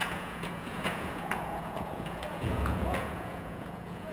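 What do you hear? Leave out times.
Ice hockey play: sticks and puck clattering and skates scraping the ice.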